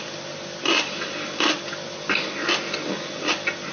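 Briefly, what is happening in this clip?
A person biting into and chewing a whole raw green chilli close to the microphone: crunchy bites and wet chewing clicks.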